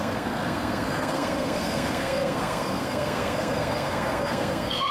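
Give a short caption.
LNER B1 4-6-0 steam locomotive 61306 Mayflower running toward the listener with a steady rumble of the train.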